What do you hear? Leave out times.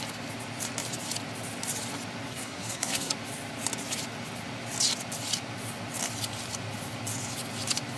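Pages of a glossy album photobook being turned by hand: a running series of short papery flicks and rubs, over a steady low background hum.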